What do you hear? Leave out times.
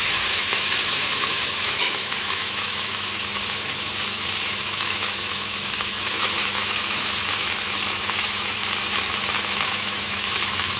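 Shredded cabbage and green chillies sizzling steadily as they stir-fry in a stainless steel kadhai. A slotted steel spatula scrapes through the pan and gives a few sharp knocks against it.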